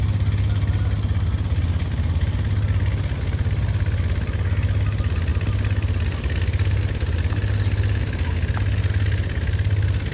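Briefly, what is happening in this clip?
A steady low rumble throughout.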